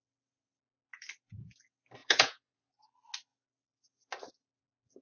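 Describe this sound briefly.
Felt-tip marker scratching on paper in short quick strokes, drawing small star marks, in several separate groups.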